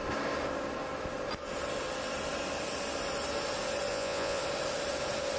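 Steady hum of running machinery with a constant mid-pitched tone, broken by a single sharp click about one and a half seconds in.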